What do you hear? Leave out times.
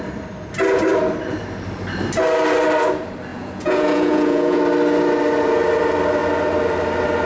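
MARC commuter train's locomotive sounding its multi-note air horn in four blasts.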